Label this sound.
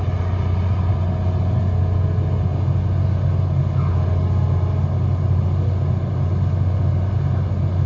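excavator engine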